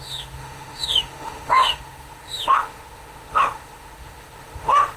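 A dog barking, four short barks about a second apart, starting a couple of seconds in. Before the barks, a chicken gives two high, short falling peeps.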